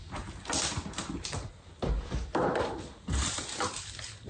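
Scissors snipping and plastic wrapping crinkling as the packaging on a rolled rug is cut open. It comes as a string of irregular clicks and rustles, loudest about two and a half seconds in.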